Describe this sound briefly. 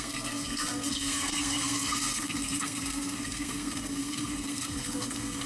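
Eggs sizzling in a stainless steel fry pan on a gas burner, a steady crackling hiss, with a constant hum underneath.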